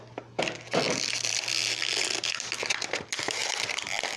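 Clear plastic toy packaging being handled and crumpled, crackling and crinkling with many sharp clicks, starting about half a second in.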